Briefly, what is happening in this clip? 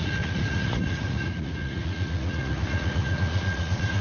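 Railroad ore hopper cars rolling past with a steady low rumble and rhythmic clacking of wheels over the rail joints and crossing, over a steady high ringing tone.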